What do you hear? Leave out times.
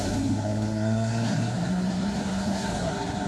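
Straight-piped 6.7L Cummins inline-six turbo diesel in a Ram 3500 pulling a trailer, its loud exhaust note heard inside the cab. The engine pitch rises and falls as it pulls.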